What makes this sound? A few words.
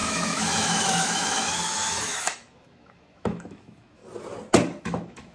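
drill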